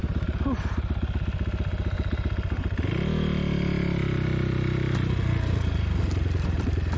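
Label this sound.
motorcycle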